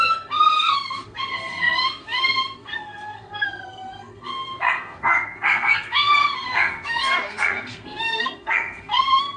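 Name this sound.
puppy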